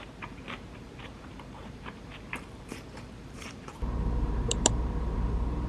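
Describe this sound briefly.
Close-up eating sounds: scattered crisp crunches and chewing as a mouthful of salad pasta with lettuce is eaten.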